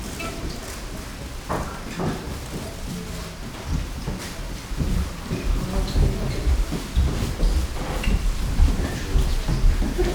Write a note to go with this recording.
gardens sonority, wooden floor, steps, murmur of people, bamboo tube ... and distorted microphones connection